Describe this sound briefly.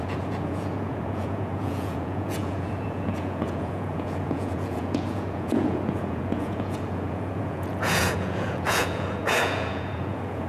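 Chalk tapping and scratching on a blackboard as a diagram is drawn, over a steady low hum.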